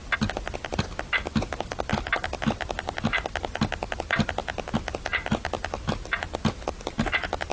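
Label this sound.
clock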